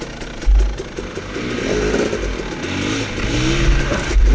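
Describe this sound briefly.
KTM dirt bike engine running over rough, rocky trail, its pitch swinging up and down as the throttle is worked.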